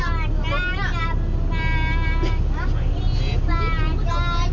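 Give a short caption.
A small child's high-pitched voice singing and babbling in short, wavering phrases over the steady low rumble of a moving vehicle heard from inside the cabin.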